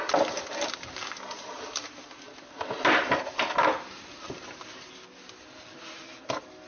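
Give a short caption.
Two 19 mm wrenches working a compression nut on a copper water-supply line loose, with irregular metallic clicks and knocks of steel on brass and a cloth rag rubbing against the pipe.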